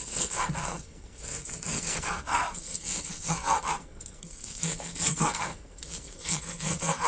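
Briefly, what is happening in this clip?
Kitchen knife dicing raw beef on a wooden cutting board: short runs of rasping back-and-forth cutting strokes against the wood, separated by brief pauses.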